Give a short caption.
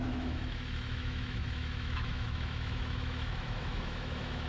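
Kubota KX040-4 mini excavator's diesel engine running while the machine carries and positions roof trusses on its forks.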